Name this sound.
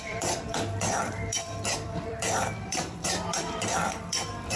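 spoon and pan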